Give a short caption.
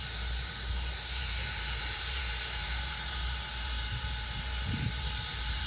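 Norfolk & Western 475, a 4-8-0 steam locomotive, standing with steam up: a steady hiss with a high whine over it and a low rumble beneath, broken by a few soft low thumps.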